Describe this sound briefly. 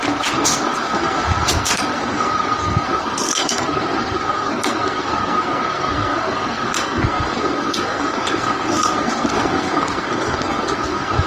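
Eating sounds: scattered short mouth clicks and lip smacks as salt and chili are licked off the fingertips.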